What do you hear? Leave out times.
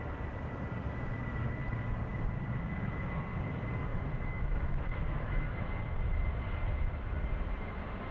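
Jet engines of a Boeing 737-800, CFM56 turbofans, running at high power as the airliner rolls along the runway.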